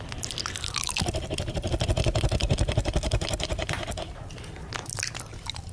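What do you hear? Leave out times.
Wet mouth sounds pressed close to a 3Dio binaural microphone's silicone ear.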